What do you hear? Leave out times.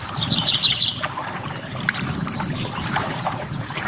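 Double-bladed paddle strokes dipping and splashing beside an inflatable packraft, water dripping and lapping with small knocks.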